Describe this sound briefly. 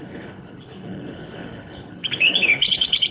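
Ruby-throated bulbul (kutilang emas) singing.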